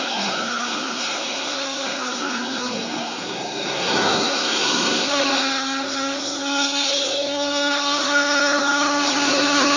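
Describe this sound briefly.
Align T-Rex 700N DFC nitro RC helicopter flying aerobatics.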